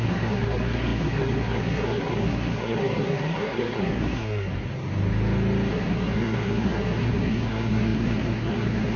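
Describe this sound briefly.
Motorboat engine running steadily, heard from on board.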